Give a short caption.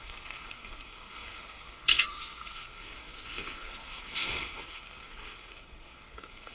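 Someone clambering over large rounded beach boulders: scuffs and steps on rock.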